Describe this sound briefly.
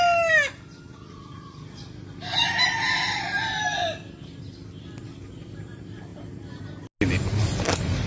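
Gamefowl roosters crowing.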